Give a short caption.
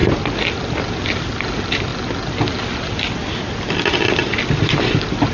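Knife sawing through a giant chocolate-coated puffed-rice and peanut bar, the hard chocolate shell and crispy layer crackling and crunching in scattered clicks.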